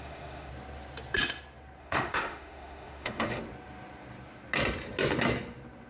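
Kitchenware clinking and knocking in short separate hits over a frying pan. The loudest cluster, about four and a half seconds in, is a glass lid being set onto the pan.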